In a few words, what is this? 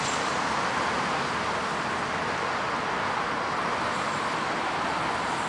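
traffic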